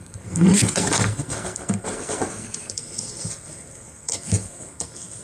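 Handling noise from a small portable washing machine with a spin dryer. A click as the plastic lid is opened, then a burst of plastic knocks and rustling about half a second in as a hand reaches in among the laundry in the stopped spin basket. Two short knocks follow near the end.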